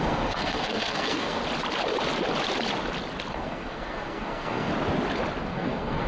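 A striped bass splashing and thrashing in shallow surf as it is grabbed and landed by hand, with short sharp splashes in the first half. Small waves wash over sand and wind buffets the microphone.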